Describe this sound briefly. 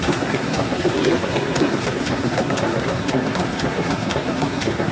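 Burrell Gold Medal steam tractor's engine running steadily at tick-over, with a continuous light mechanical clatter.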